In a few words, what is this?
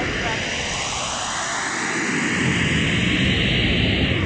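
rocket launch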